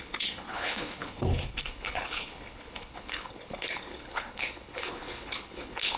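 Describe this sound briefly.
Close-miked chewing and biting of food: irregular wet mouth clicks, smacks and small crunches.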